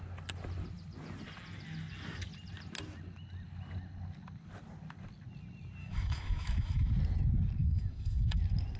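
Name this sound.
ambience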